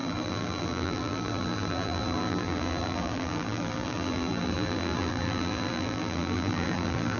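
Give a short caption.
Steady machinery noise: a continuous whooshing hum with a constant high-pitched whine running over it.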